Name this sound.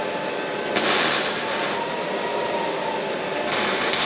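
car grille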